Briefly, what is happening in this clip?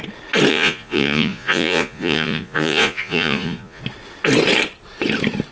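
Motorcycle inverted front fork being pumped up and down by hand to drive out the last fork oil, each stroke squirting oil and air out of the drained fork.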